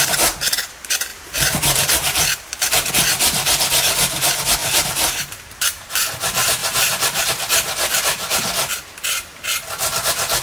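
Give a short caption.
Onion being grated on a metal box grater.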